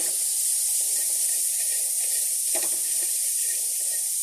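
Corn kernels sizzling in hot oil in an aluminium pot: a steady high hiss as a wooden spatula stirs them, with two short scrapes of the spatula against the pot, one at the start and one just under three seconds in.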